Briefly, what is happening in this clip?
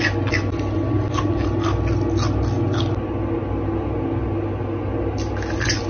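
Close-up biting and chewing of crispy fried chicken.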